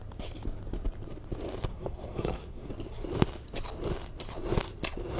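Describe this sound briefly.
Crushed ice being bitten and chewed close to the microphone: a dense, irregular run of crisp crunches and crackles.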